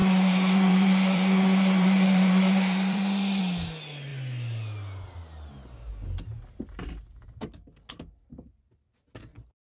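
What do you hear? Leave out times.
Dnipro-M random orbital sander running steadily while sanding an epoxy resin and wood block.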